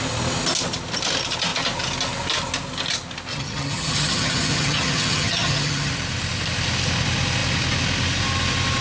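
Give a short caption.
JCB 3DX backhoe loader's diesel engine running.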